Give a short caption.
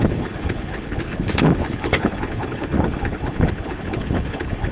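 Vintage stationary engine with twin flywheels firing now and then.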